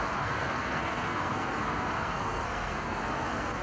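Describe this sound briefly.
Steady rushing noise of distant road traffic, an even wash of sound with no single vehicle passing clearly.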